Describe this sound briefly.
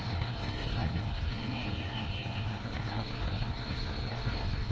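Steady backyard-pond ambience: water trickling into a koi pond.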